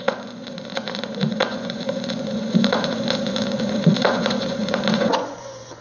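Steady low electrical hum and hiss with scattered faint clicks and ticks, cutting off about five seconds in.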